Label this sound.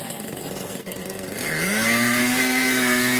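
chainsaw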